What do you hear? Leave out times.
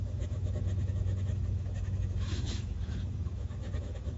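Coloured pencil shading on coloring-book paper: faint, soft scratching with a few louder stretches of strokes, over a steady low hum.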